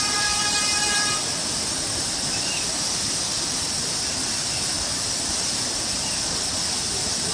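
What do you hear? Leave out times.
Floodwater of a flooded river rushing past in a fast, churning torrent, a loud, steady noise.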